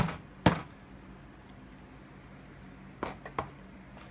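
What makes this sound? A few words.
hand tools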